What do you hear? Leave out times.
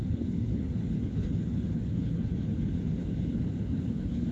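Jet airliner cabin noise on descent: a steady low drone of the engines and rushing air.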